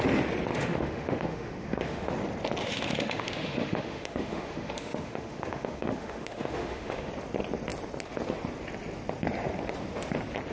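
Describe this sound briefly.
Many fireworks and firecrackers going off across a city.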